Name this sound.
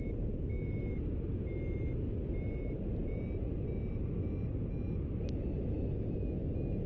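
variometer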